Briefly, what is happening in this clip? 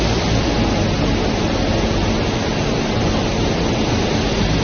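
A ceiling-tile roller coating line running: a loud, steady rushing noise from its motors and conveyors, with a faint low hum underneath.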